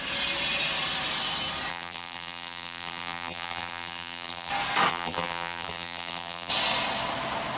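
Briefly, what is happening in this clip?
Bonnell spring assembly machine running.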